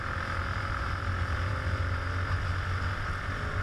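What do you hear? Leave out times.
Racing kart engine running on track, its pitch rising and falling with the throttle, heard from a helmet-mounted camera. Two brief louder bumps come late on.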